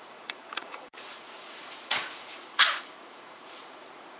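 A woman's two short, raspy shrieks close together, the second louder, after a few light clicks.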